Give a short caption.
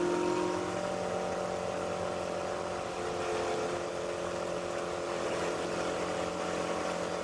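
Ferrari V8 race car engine heard from inside the cockpit, pulling hard with the pitch climbing steadily.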